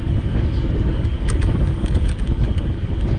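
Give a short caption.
Steady wind rumble on the microphone while riding along a road.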